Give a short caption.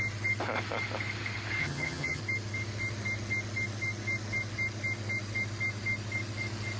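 Diamond DA42 Twin Star heard inside the cockpit, flying on its one remaining engine with the other shut down: a steady engine and propeller drone.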